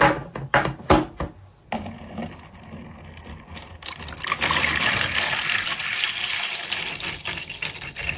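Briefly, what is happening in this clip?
Small hard-plastic toy pieces clicking and tapping as they are handled and fitted together, in scattered bursts.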